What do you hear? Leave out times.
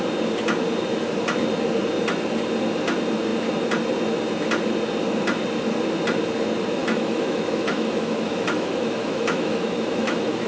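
Floppy disk drive working through a disk copy.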